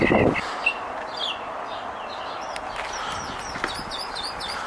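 Small birds chirping: a quick run of repeated high notes in the first second, then many short, high chirps several times a second. A brief low noise sounds right at the start.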